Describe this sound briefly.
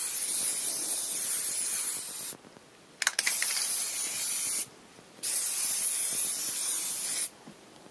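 Aerosol can of high-temperature stove paint spraying in three long bursts.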